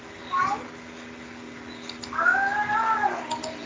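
A single drawn-out pitched call, about a second long, that rises and then falls, heard faintly over a steady low hum in an online call's audio.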